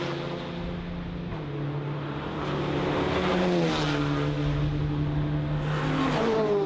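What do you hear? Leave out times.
Racing cars passing close one after another.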